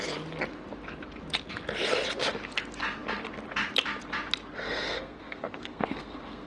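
Close-miked wet chewing, lip-smacking and sucking as a person eats curried mutton on the bone with their hands, with many sharp little clicks and a few short slurping bursts.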